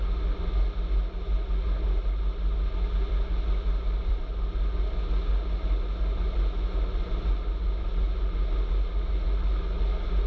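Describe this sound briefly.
Stromer ST2-S electric bike riding steadily along a paved highway, heard from a handlebar-mounted camera: a heavy, even rumble of wind on the microphone with a steady hum and road noise beneath.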